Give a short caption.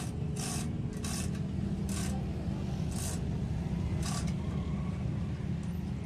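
Hand-operated chain hoist being worked.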